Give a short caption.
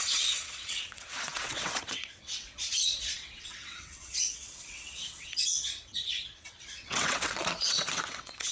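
Small dry seeds pouring from a metal scoop into a large metal bowl of seed and egg-food mix, a dry rustling hiss of grain with small clicks, in several pours with short pauses between them.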